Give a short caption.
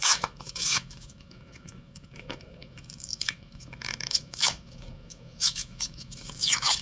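Paper wrapper of a euro coin roll being torn open by hand.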